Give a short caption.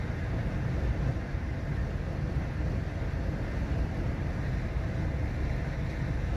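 Steady low road and engine rumble of a car being driven.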